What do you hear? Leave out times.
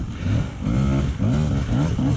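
Dirt bike engine revving in repeated short bursts as it climbs a rocky, steep trail, its pitch rising and falling with the throttle.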